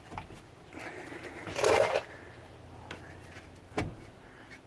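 Rusty brake drum on a 1950 Dodge Coronet being worked off its hub by hand, with a loud scrape lasting about half a second a little over one and a half seconds in and a few lighter knocks around it. The brake shoes seem to be catching on the drum.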